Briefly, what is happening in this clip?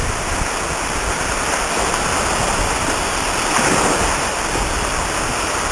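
Wind buffeting the microphone over the steady rush of choppy sea water along a ferry's side, with a few brief, sharper gusts.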